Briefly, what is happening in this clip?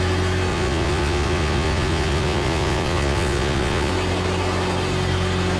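Percussive massage gun motor running steadily while its head hammers a car's carpet floor mat, beating dirt loose, with a vacuum cleaner's steady suction hiss alongside.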